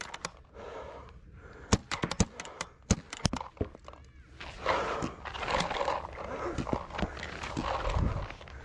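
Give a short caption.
Pump paintball markers firing during play.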